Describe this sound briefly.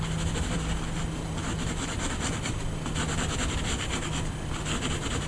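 Wooden graphite pencil scratching over drawing paper in sketching and shading strokes, in runs broken by short pauses.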